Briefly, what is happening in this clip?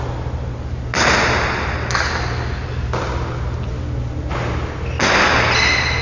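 A jai alai pelota striking the court walls and floor during a rally, about eight sharp echoing cracks that ring on in the hall.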